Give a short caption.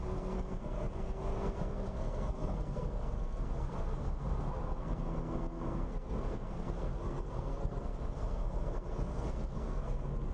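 VW Scirocco engine heard from inside the cabin while the car is driven hard.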